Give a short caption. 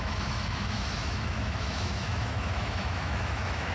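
Long freight train rolling past, a steady low rumble.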